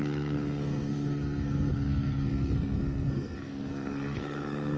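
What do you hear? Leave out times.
A motor engine running steadily with a low hum, its pitch wavering slightly now and then.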